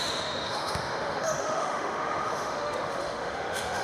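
Basketball game sounds in a gym: a ball bouncing on the hardwood floor and short high sneaker squeaks over the hall's steady background noise.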